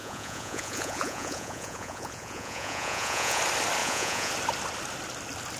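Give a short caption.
Small waves lapping at the water's edge.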